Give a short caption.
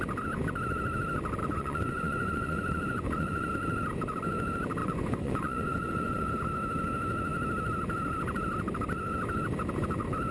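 Motorcycle riding on the open road: steady engine and wind rush, with a thin high whine that comes and goes several times.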